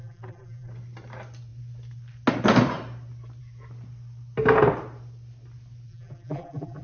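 A bar clamp being taken off and walnut boards moved on a workbench: two loud clunks, about two and a half and four and a half seconds in, then a few lighter knocks.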